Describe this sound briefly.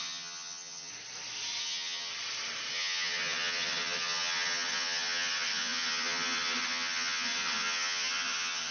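Mantua 2-6-6-2 articulated model steam locomotive running on a layout, giving a steady steam-like hiss.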